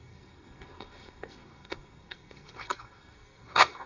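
Scattered light clicks and taps of hard plastic as a welding face shield is handled and its dark filter lens slid into the frame, with two sharp, louder clicks near the end.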